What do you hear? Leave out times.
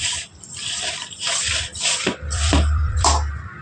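Thin potato slices being mixed by hand or spoon with a coating of gram flour, cornflour and spices in a bowl.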